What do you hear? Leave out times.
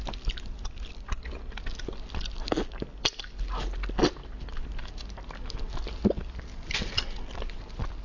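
Close-miked eating: a person biting into and chewing pieces of braised fish, with many short irregular clicks from the mouth and food.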